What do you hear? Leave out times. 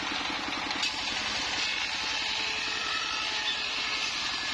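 A homemade circular saw bench, its blade belt-driven by a stationary single-cylinder diesel engine running steadily with an even rapid beat.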